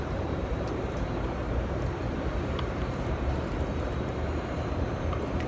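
Steady low rumble and hiss inside a passenger rail car as the train runs.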